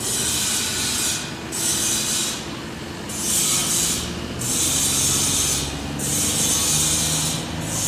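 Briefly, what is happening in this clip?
A boat's inboard Mitsubishi S6S diesel engine running hard as the boat passes close, its pitch rising slowly.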